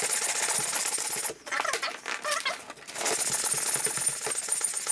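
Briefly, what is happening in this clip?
Air pump inflating an inflatable travel cushion: a loud, fast-rattling rush of air in two long stretches.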